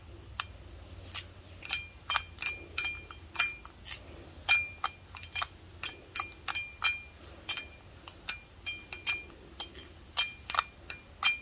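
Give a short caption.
Wooden toothpicks fixed to gloved fingertips tapping a large glass beer stein.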